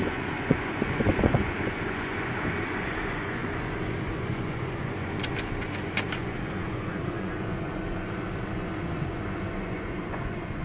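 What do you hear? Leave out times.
Car cabin noise while driving: the engine and tyres run steadily.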